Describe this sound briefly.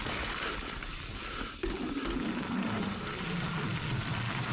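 Mountain bike riding down a dirt trail: tyres rolling over dirt and rocks, with the bike clattering and rattling over bumps throughout.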